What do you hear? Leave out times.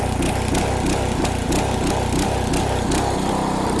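Takata 7.5 hp four-stroke gasoline engine with a geared, diagonal output shaft, running loudly and steadily.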